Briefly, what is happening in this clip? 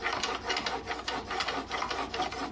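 Stanley No. 8 plane blade being sharpened on a soaked water stone: steel scraping across the wet stone in quick, steady back-and-forth strokes.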